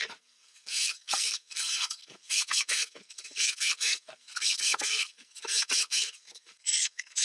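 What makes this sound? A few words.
router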